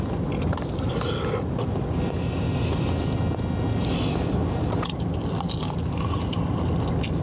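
Close-miked chewing of crispy KFC fried chicken: crunching in several bouts with sharp clicking bites. A steady low hum runs underneath.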